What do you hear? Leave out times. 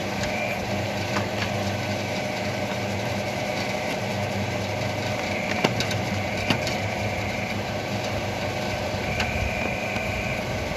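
Homemade electric mini excavator's hydraulic drive running steadily, with a higher whine coming and going in several short stretches as the root ripper is worked into the stump roots.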